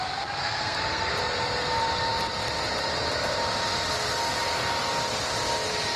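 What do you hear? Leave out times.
An Airbus A380's four jet engines spooling up to take-off thrust as it begins its roll on a wet runway.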